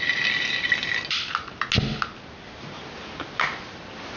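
Denatured alcohol being pushed from a syringe through its needle into a soda-can alcohol stove, with a thin steady high-pitched tone until about a second in. Then come several sharp clicks and knocks, the loudest about two seconds in and another about three and a half seconds in.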